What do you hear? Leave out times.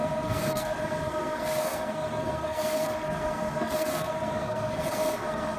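6040 UV flatbed printer running a nozzle test: a steady machine hum made of several held tones.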